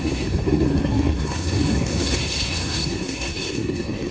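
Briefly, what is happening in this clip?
Freight train tank cars rolling past on a curve: a steady rumble of wheels on rail, with wheel squeal coming and going over it.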